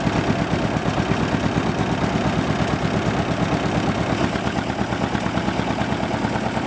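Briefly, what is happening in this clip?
Buda engine of a Plymouth Model BL friction-drive narrow-gauge mine locomotive idling, a steady rapid firing beat with an even level throughout.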